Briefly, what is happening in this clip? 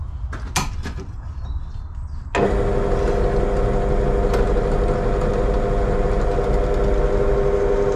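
An engine running with a steady, even drone.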